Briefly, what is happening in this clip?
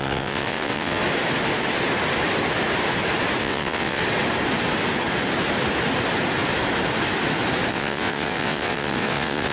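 Victoria Falls on the Zambezi River.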